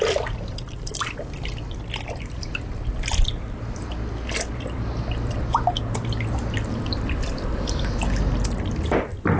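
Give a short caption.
Wet linen cloth being squeezed and stirred by hand in a stockpot of dye liquid: irregular sloshing and splashing with drips falling back into the pot.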